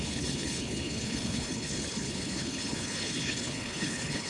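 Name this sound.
freight train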